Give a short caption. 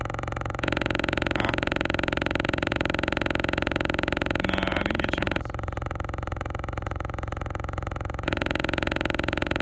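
Steady drone and low rumble inside a car's cabin.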